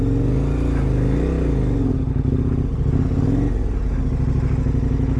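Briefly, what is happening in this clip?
KTM 1090 Adventure R's V-twin engine running at low speed.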